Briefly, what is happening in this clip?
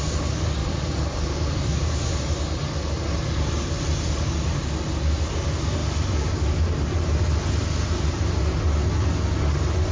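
Gravity-feed paint spray gun hissing as it sprays silver paint onto a car panel.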